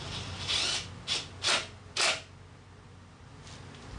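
Cordless power tool run in four short bursts, about a second in and up to just past two seconds, driving bolts on a Honda Forza 350 scooter's drivetrain case.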